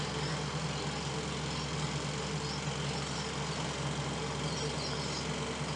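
Mother cat purring steadily as her newborn kittens nurse: a low, continuous rumble with a fast flutter.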